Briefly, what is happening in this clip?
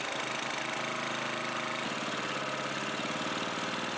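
196cc Honda-clone single-cylinder OHV small engine running steadily at a fast idle.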